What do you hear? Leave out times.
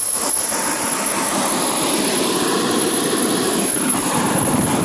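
Kerosene-fuelled home-built model turbojet with a 60 mm compressor wheel, running at around 50,000 rpm: a loud rushing exhaust noise with a steady, very high-pitched turbine whistle on top.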